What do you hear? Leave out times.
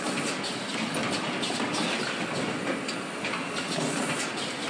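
A4 copy-paper ream wrapping machine running: a steady noisy hiss of machinery with frequent, irregular clacks and knocks from its pushers and folding mechanism as reams are wrapped in BOPP film.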